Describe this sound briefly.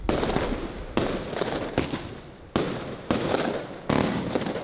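Funke firework cakes, four 25-shot cakes chained into one 100-shot sequence, firing.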